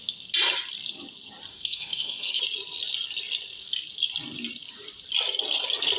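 Metal ladle stirring a simmering chicken and potato curry in a metal pot, with wet sloshing and a sharp clink of the ladle against the pot about half a second in, over a steady hiss.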